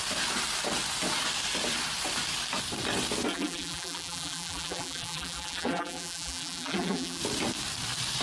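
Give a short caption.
Winged beans and sliced sausage sizzling in an oiled frying pan while being stir-fried, with many short knocks and scrapes of a spatula against the pan. The sizzle gradually fades.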